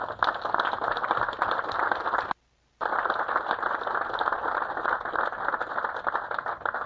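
Audience applauding: a dense patter of many hands clapping. It drops out completely for about half a second around two and a half seconds in and stops near the end.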